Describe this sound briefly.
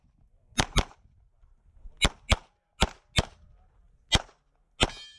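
Glock 17 9mm pistol firing a fast string of about fifteen shots, mostly in quick pairs. After several of the shots, steel targets clang and ring briefly.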